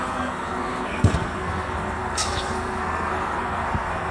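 A football kicked once with a sharp thump about a second in, over a steady outdoor background hiss.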